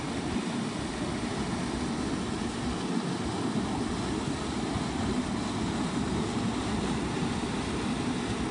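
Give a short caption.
Steady rushing of fast-flowing rainwater runoff, poured over a small spillway into shallow water and streaming through the shallows.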